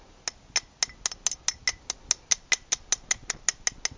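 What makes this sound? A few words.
metal tapping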